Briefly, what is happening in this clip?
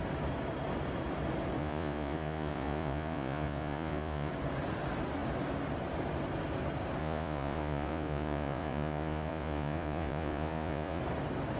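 Kuraki AKB-13 horizontal boring mill's 5.12-inch spindle running at about 1000 rpm: a loud, constant machine hum with several steady tones.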